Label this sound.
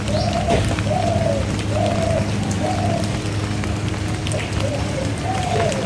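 bird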